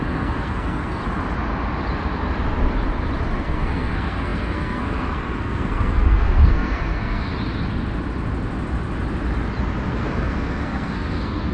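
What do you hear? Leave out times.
The jet engines of an Airbus A340-300 running on the ground: a steady jet rush and hum.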